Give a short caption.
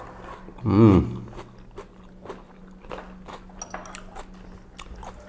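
Chewing and crunching of salad, with many small clicks of metal forks against ceramic bowls.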